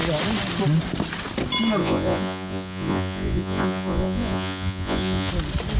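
Indistinct voices of people talking in the background, with scattered light clicks and knocks.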